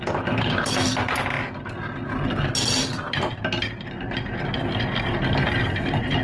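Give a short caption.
Glass marbles rolling down the zigzag grooves of a wooden HABA slope marble run, clinking against each other and knocking on the wooden curves.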